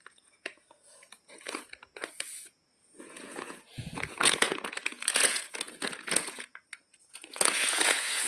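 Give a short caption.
Crinkly plastic rice bag crackling as it is handled, and raw basmati rice grains spilling and rattling onto a steel plate, in irregular bursts with pauses between them.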